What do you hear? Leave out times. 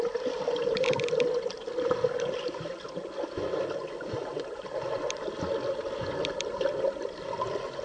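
Water heard by a submerged camera.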